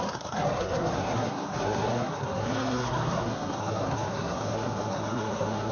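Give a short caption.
M47 Patton tank's Continental AV-1790 air-cooled V12 petrol engine running at idle on a stand shortly after a cold start, a loud, steady low rumble.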